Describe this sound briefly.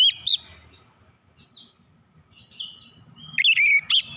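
Oriental magpie-robin singing.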